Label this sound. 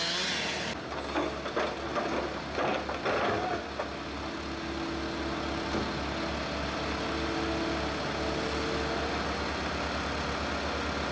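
excavator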